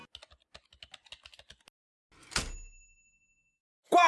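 Quick, light typing clicks, a dozen or more in about a second and a half. After a short pause comes a single bright ding that rings for about a second.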